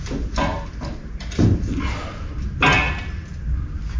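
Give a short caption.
Irregular knocks, clatters and scrapes of hard objects being handled.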